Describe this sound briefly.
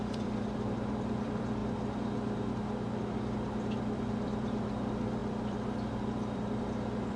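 Steady low hum of room tone, with a few faint ticks of the tomahawk being handled.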